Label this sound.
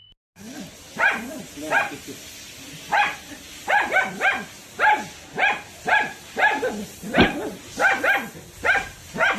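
dog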